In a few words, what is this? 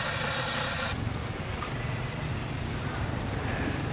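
frying oil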